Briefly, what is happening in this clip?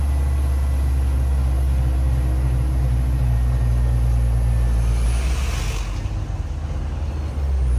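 Sand-laden dump truck's engine running steadily as it drives.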